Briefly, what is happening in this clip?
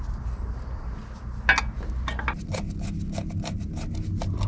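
Metal hand tools and parts clinking and scraping in irregular, scattered clicks during hands-on repair of an old tractor.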